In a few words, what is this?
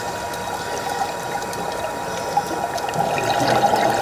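diver bubbles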